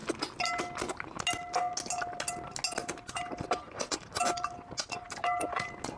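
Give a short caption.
Close-miked mukbang eating sounds: a person biting, sucking and chewing braised grass carp, with dense irregular wet smacks and lip clicks and a few heavier slurps. A faint, intermittent high tone sits underneath.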